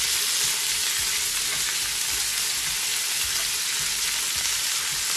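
Sliced onions frying as they go into hot coconut oil with whole spices in a steel pot: a steady sizzle.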